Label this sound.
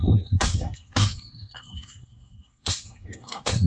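knocking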